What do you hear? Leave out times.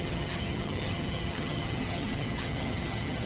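Steady low droning background noise with a faint high whine over it and a few faint clicks, the constant machinery hum of a kitchen.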